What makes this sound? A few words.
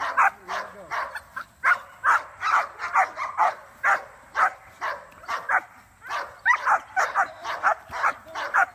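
dog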